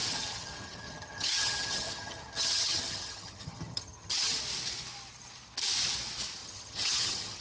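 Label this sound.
rustling leaves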